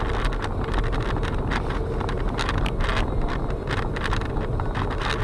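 Steady road and engine rumble of a moving car with wind noise on the microphone, and many small clicks and knocks scattered through it.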